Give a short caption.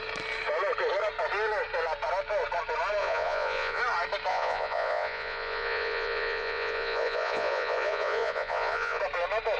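Voices coming through a DX 33HML mobile radio's speaker, thin and tinny with no bass and a constant hiss of static. They are not intelligible.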